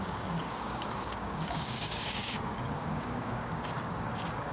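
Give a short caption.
Paint roller working bitumen blacking onto a narrowboat's steel hull.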